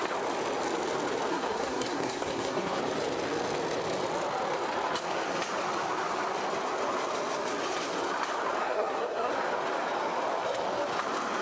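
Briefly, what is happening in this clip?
Cambodian bamboo train (norry) running along the rails: a steady rumble from its small petrol engine and iron wheels, with occasional clacks as the wheels cross the rail joints.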